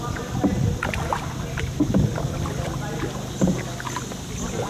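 Small outrigger tour boat moving across calm water: a steady low drone with scattered knocks against the hull, the drone dying away about four seconds in.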